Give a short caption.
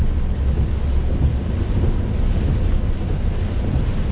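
Wind buffeting the microphone, a continuous fluctuating low rumble, over a faint steady hiss of rain.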